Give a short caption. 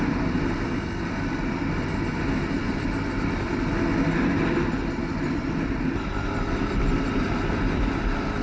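Quad ATV engine running as it rides along over sand, a steady, loud drone that holds an even level with small ups and downs.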